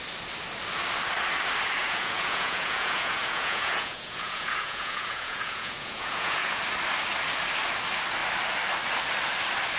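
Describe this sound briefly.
Water spraying from a hose nozzle onto leaves and concrete.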